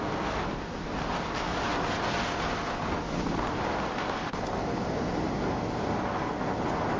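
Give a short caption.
Loud, steady rush of wind buffeting the microphone of a moving vehicle, with the vehicle's engine running underneath.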